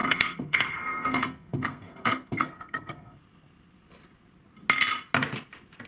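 Hard plastic stacking-game pieces clacking and clattering on a table as they are handled with ribbed plastic pop-tube 'monkey arms'. A dense run of knocks and clicks stops briefly near the middle, then one more short flurry.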